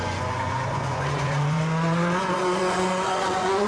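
Hotrod race cars' engines running hard as they come down the straight and past, the engine pitch climbing over the first two seconds or so and then holding.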